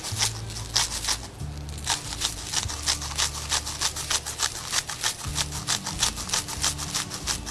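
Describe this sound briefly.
Garlic cream being beaten by hand in a bowl with a utensil.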